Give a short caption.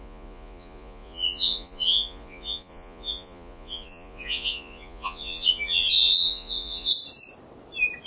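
Songbirds singing: phrases of quick, high chirps and whistled notes.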